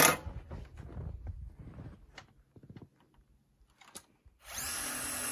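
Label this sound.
power drill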